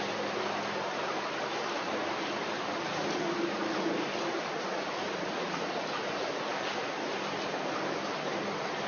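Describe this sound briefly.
Heavy rain falling steadily on trees and leaves, an even, unbroken hiss.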